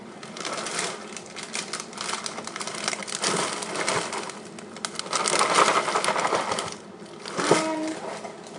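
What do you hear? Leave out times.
Plastic cereal-box liner bag crinkling as it is handled, with Cinnamon Toast Crunch pieces rattling in it, coming and going in bursts of dry clicks.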